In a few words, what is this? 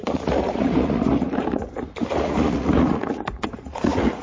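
fishing bait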